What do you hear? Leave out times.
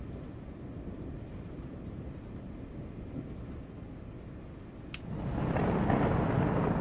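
Thunderstorm: steady rain with rolling thunder.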